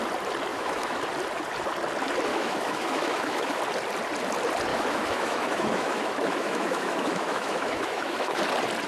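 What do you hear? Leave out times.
Shallow river running fast over a rocky riffle: a steady rushing and burbling of water.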